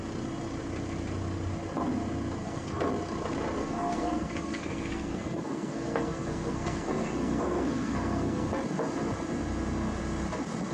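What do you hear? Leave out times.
HAMM 311D single-drum soil compactor's diesel engine running steadily.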